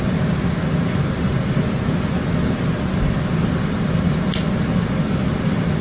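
Steady low hum of room ventilation, with one short sharp click about four seconds in.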